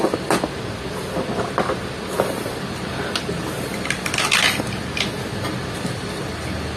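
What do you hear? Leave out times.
Hard plastic toy castle pieces clicking and clattering as they are handled and fitted together: scattered light knocks.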